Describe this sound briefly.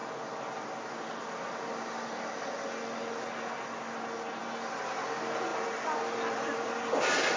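City street ambience.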